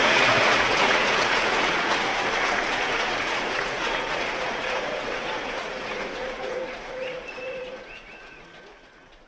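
Live concert recording: audience applause and crowd noise fading steadily away, with a few faint held instrument tones in the second half.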